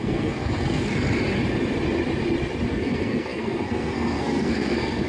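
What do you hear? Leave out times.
Enterprise push-pull passenger train running through the station without stopping: a long rumble of wheels on rail with clicking over the rail joints as the carriages pass.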